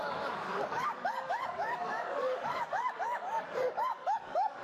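People laughing at a joke. One loud, high laugh of quick repeated 'ha's, about four a second, stands out from about a second in.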